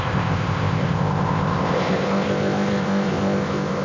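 Mercury outboard motor running hard as the boat speeds across the water, its steady drone edging slightly up in pitch, over a constant rushing hiss.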